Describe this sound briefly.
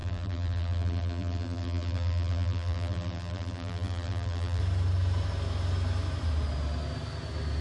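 Jet airliner passing overhead.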